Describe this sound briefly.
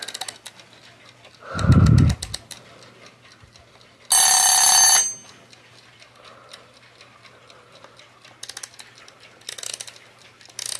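Sabre wind-up alarm clock.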